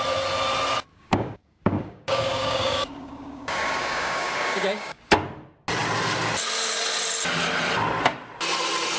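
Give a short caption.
A bandsaw cutting through a thick block of wood in a string of short clips that start and stop abruptly.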